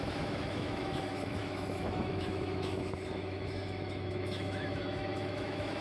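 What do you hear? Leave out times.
Boat engine running steadily at speed, with water rushing and splashing along the aluminium hull as it cuts through choppy waves.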